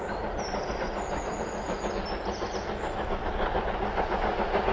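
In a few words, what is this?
steam train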